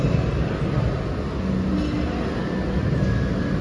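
Steady low background rumble of a large indoor space, an even noise with a few faint brief tones in it.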